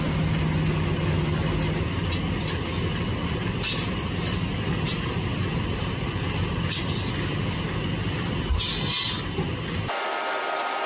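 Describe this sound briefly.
Steady noise of a brick flatbread oven with its fire burning, a low hum underneath and a few sharp knocks.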